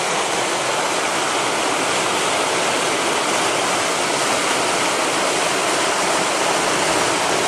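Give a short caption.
White water pouring over a weir: a steady, loud rushing roar.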